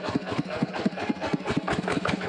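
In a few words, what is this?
diesel engine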